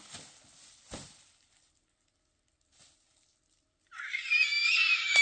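A girl's high-pitched, excited squeal, starting about three and a half seconds in and held for a couple of seconds, its pitch wavering. Before it come a few faint knocks of the plastic-wrapped box being handled.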